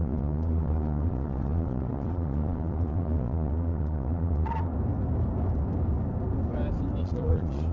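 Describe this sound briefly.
Steady rush of road and wind noise with engine sound inside a police cruiser driving at over 100 mph.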